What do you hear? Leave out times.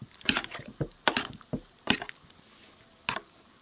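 Metal spoon clinking and scraping against an enamel bowl while stirring a thick, creamy mixture.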